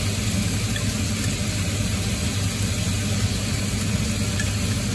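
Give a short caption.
Chicken pieces and spices sizzling steadily as they fry in a hot non-stick frying pan, over a low steady hum.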